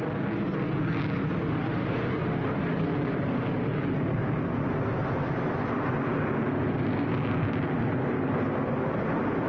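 F-22 Raptor's twin Pratt & Whitney F119 turbofans at high power with afterburner lit, a steady loud jet rumble as the fighter maneuvers.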